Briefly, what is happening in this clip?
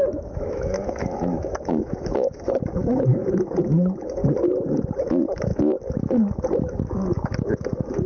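Underwater sound picked up while snorkeling: a constant rush of water and bubbles with a steady high hiss.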